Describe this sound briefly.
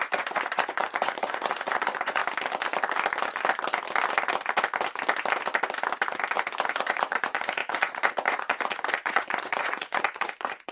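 Applause.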